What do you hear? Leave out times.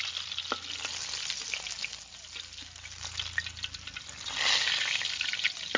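Whole fish shallow-frying in hot oil in a large metal wok, a steady sizzle full of small crackles and pops, with a metal spatula scraping and tapping against the pan as the fish are worked.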